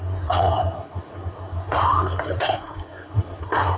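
Badminton rally: four sharp hits of racket strings on the shuttlecock, spaced about a second apart, each ringing briefly in a large hall.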